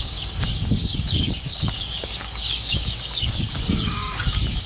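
Many small birds chirping rapidly and without pause, high-pitched, over irregular low rumbling.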